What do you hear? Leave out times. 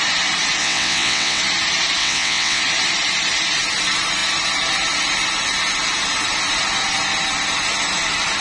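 Sawmill band headsaw running steadily while sawing a bengkirai hardwood log into boards, an even, unbroken noise of blade and wood.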